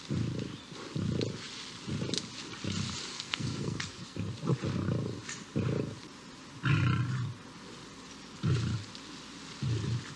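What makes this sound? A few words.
lion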